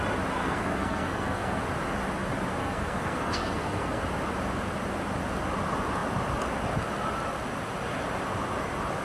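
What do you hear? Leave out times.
Steady low hum of a running vehicle engine under an even outdoor background noise.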